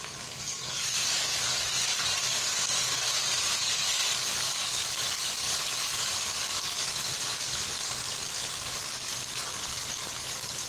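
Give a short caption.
Sliced onions and ginger-garlic-green chilli paste sizzling in hot oil in a non-stick wok while being stirred with a spatula.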